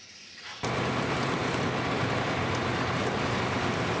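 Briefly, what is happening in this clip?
Penta TMR feed mixer machinery running steadily with a low hum.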